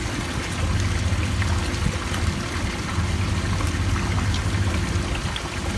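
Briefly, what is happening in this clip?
Water trickling and bubbling steadily in a shallow fish tub fed by a thin tube, over a low steady hum.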